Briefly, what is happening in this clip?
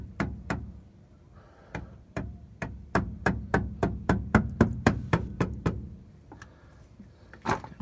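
A mallet taps repeatedly on the handle of a scraper wedged under the edge of a rear differential cover, prying the cover loose.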